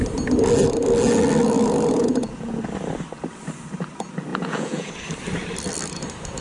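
Spinning reel squeaking as it is cranked against a heavy fish, for about the first two and a half seconds, then quieter with a few light clicks. The squeak comes from a reel strained to its limits by a bull redfish.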